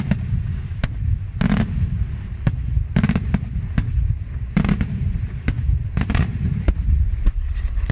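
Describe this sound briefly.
Daytime aerial fireworks display.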